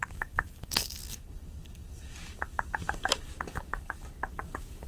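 Quick, even series of light clicks or taps, about five or six a second, in two runs, with a short soft hiss about half a second in.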